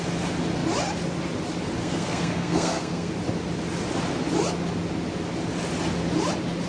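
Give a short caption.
XY-MY-1500 fully automatic flat-bed die-cutting and creasing machine running through its cycle. A steady hum.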